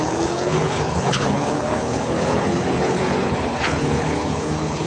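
Two drag-racing cars accelerating hard off the line side by side, their engines revving with pitch climbing over the first couple of seconds as they pull away down the strip.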